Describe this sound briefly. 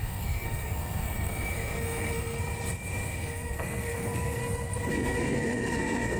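A JR Freight EH500 electric locomotive hauling a container freight train approaches with a steady whine.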